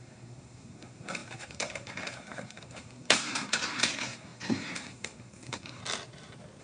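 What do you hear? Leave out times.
A statue's long decorative chain clinking and rattling as it is handled and threaded around the base, in several short clattering bursts.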